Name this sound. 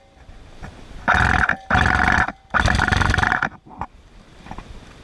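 airsoft gun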